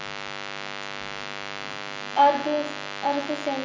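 Steady electrical mains hum, a stack of even tones, with a person's voice speaking a few words in the second half.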